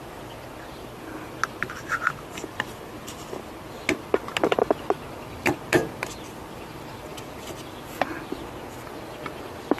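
Sharp plastic clicks and taps from a brake fluid reservoir's strainer cup and screw cap being handled and the cap screwed back on, a quick cluster of clicks in the middle with the loudest about five and a half seconds in. The sound cuts to silence near the end.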